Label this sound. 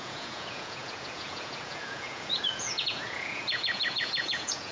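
songbird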